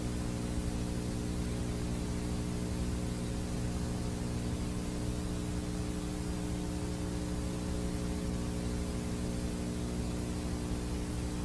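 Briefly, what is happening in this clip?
VHS tape playback noise: a steady, faint hiss with a low hum under it.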